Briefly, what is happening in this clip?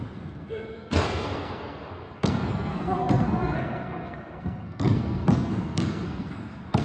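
A basketball bouncing on a sports-hall court: about a dozen sharp thuds at irregular intervals, each ringing on in the hall's echo.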